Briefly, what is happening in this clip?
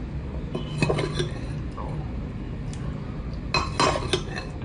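A metal spoon clinking against a ceramic bowl and plate as chicken curry is served: a handful of sharp clinks scattered through.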